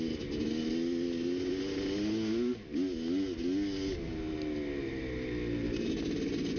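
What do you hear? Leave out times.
Maico 660 two-stroke single-cylinder dirt bike engine under way, revving up and falling back again and again as the throttle is opened and closed. There are brief dips where the throttle is shut off.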